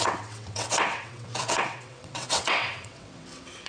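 Kitchen knife slicing an onion into thin strips on a wooden cutting board: four crisp cuts, each ending in a knock of the blade on the board, a little under a second apart, then a quieter stretch near the end.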